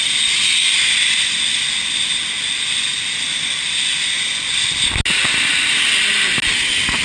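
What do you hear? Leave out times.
High-pressure washer lance jetting water onto a ship's cooler tube bundle: a steady hissing spray that swells and eases as the jet moves over the tubes.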